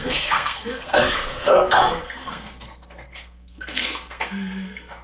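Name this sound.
water splashing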